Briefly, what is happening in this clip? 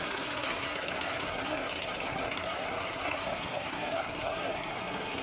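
1956 Farmall Cub's four-cylinder flathead engine running steadily as the tractor is driven, heard close from the seat.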